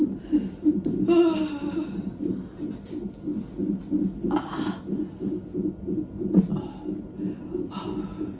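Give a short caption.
Fetal heart monitor's Doppler speaker playing the unborn baby's heartbeat: a rapid, even whooshing pulse. Over it the labouring mother lets out a few groans and breaths as a contraction comes on.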